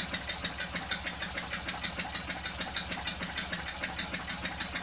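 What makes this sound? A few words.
hot-bulb engine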